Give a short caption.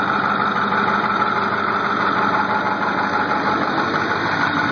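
Ford F-250's Power Stroke turbo-diesel V8 idling steadily.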